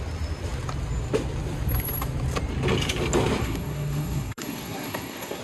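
Close road traffic on a wet city street, a low engine rumble from passing vehicles, with light metal clinks and knocks from the stall's roof bracket and boards being handled. The rumble drops away abruptly about four and a half seconds in.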